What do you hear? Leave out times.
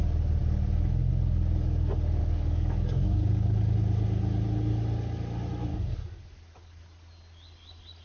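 2001 Nissan Maxima's V6 with the muffler deleted, running at low revs as the car is manoeuvred slowly.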